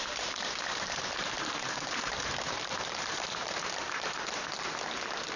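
Audience applauding: many hands clapping together at a loud, even level.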